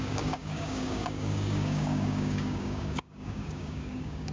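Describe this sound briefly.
Street traffic noise led by a vehicle engine running steadily, with a few sharp clicks.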